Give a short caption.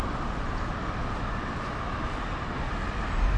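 Road traffic on a busy city street: a steady rumble of passing cars.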